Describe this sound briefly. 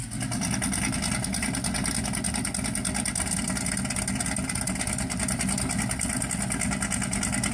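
1965 Plymouth Barracuda's engine running through headers and an X-pipe dual exhaust with Dynomax UltraFlow mufflers, idling with a steady, even beat.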